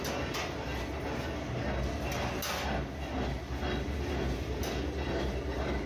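Small petrol engine of a sugarcane juice cart running, a steady low hum that strengthens about one and a half seconds in, with a metallic clatter repeating roughly twice a second. A few metal clicks near the start come from the cabinet door latch.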